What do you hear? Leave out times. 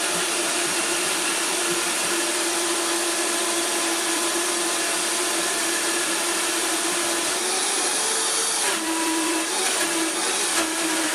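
High-powered countertop blender running, with a tamper pushed down through the lid, blending soaked cashews with coconut water and meat into a thick cream.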